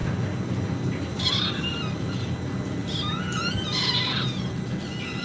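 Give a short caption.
Newborn Maltese puppies squeaking and whimpering.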